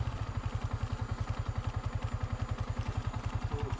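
Yamaha MT-15's single-cylinder four-stroke engine idling, an even throb of about a dozen pulses a second.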